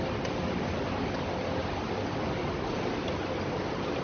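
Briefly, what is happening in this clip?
Steady background noise of a large factory warehouse: an even machinery and air-handling hum with a faint constant tone.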